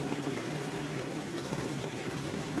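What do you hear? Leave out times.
Bathtub faucet running steadily into a filling tub, its stream falling onto a bubble bar held under it.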